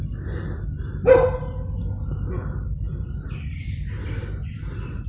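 A dog barks once, about a second in.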